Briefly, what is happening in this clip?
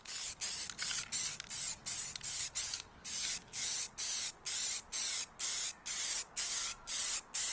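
Aerosol can of gloss black spray paint hissing in many short spurts with brief breaks between them as a coat is sprayed onto a plastic grille.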